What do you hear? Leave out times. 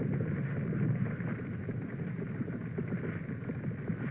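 Steady crackling, rumbling background noise.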